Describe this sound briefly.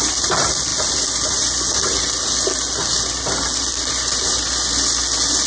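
Chopped red onions sizzling in oil in a pot, a steady hiss, with a plastic spatula scraping and knocking against the pot now and then as they are stirred.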